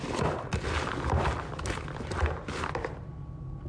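A spatula stirring candy-coated popcorn in a large plastic bowl: irregular scrapes and knocks against the bowl, the loudest about a second in, falling quiet after about three seconds.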